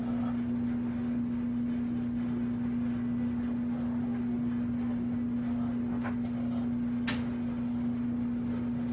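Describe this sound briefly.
Knife slicing a green bell pepper into strips on a cutting board, a few sharp taps of the blade on the board.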